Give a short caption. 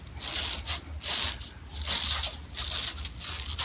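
Long natural fingernails scratching the surface of a shopping bag, in quick, irregular bursts of short scratchy strokes.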